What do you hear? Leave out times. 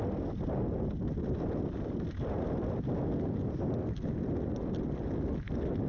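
Mountain bike descending rocky singletrack: tyres rumbling over dirt and stones, and the bike clattering and rattling over bumps, with wind rushing over the microphone.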